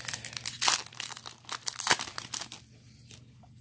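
Foil wrapper of a Pokémon TCG Roaring Skies booster pack crinkling and tearing as it is opened: a quick run of crackles for about two seconds, then only a few faint rustles.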